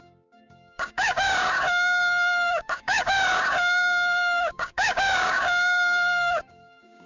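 Rooster crowing cock-a-doodle-doo three times in quick succession, each crow about two seconds long, rising at the start and then held before breaking off.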